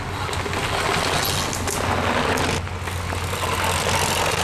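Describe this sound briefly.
Cyclocross bikes passing one after another on a dirt trail: tyres crunching over the dirt and leaves, with some rattle from the bikes, swelling as each rider goes by and fading between them. A steady low hum runs underneath.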